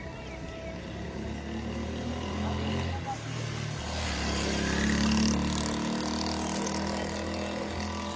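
Busy street ambience of crowd chatter and footsteps, with a vehicle engine running close by that grows louder and is loudest about five seconds in.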